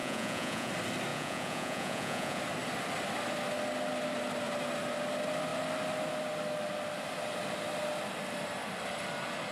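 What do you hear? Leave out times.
John Deere S780 combine running under load while cutting wheat with its draper head: a loud, steady drone of engine and threshing machinery.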